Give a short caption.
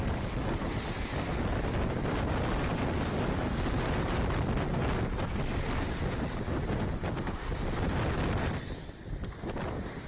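Wind buffeting the microphone over the rushing, splashing bow wave of a heeled sailboat driving through choppy water.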